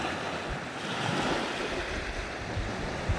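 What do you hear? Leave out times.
Gentle surf washing up onto a sandy beach in small waves.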